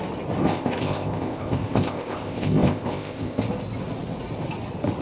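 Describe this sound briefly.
Tram running along street rails, its wheels clacking in irregular knocks over the rail joints and points.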